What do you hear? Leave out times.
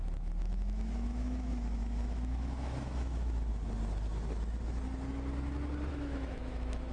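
Road traffic.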